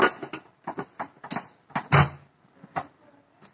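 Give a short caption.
Aluminium pressure cooker lid being fitted and closed: a string of separate metal clanks, scrapes and clicks as the lid is set in and the handles are brought together and locked.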